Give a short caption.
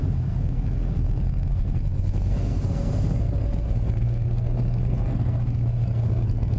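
Car engine and tyre noise heard from inside the cabin while driving, a steady low drone whose engine note rises and falls gently with speed.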